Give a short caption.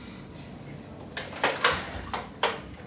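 Nerf foam-dart blaster being worked and fired.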